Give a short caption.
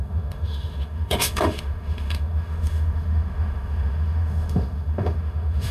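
Light clicks and ticks of thin silver craft wire being bent and handled by hand.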